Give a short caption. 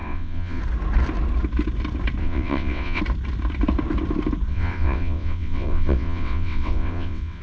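Steady wind noise on the microphone and water lapping at a small wooden outrigger boat, with scattered light taps and knocks as sabiki line and freshly caught fish are handled over a plastic bucket.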